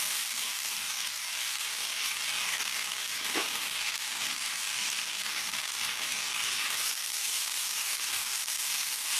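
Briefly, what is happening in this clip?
Sliced onions with chili, cumin and garlic pastes sizzling in hot soybean oil in a black wok (kadai), stirred with a metal spatula that now and then clicks against the pan.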